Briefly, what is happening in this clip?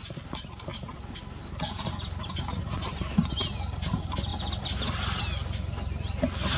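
Small songbirds calling: many rapid high chips and short twittering phrases with a few thin whistled notes, over a steady low rumble.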